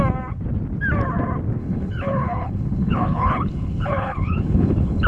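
A trailing hound baying in short, repeated calls, about one a second, as it works a scent line.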